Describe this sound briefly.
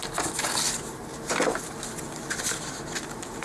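Plastic sticker pockets and paper planner pages being leafed through by hand, crinkling and rustling in short irregular bursts. A brief falling-pitch sound.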